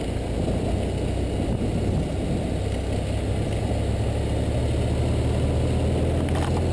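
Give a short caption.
BMW R1200R boxer-twin motorcycle riding along a road, with heavy wind rumble on the microphone over the engine.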